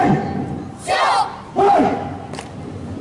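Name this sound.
group shouting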